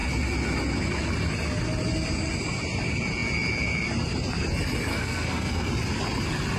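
Outdoor night ambience: a steady wash of running water with a high, steady insect trill over it, cutting off suddenly near the end.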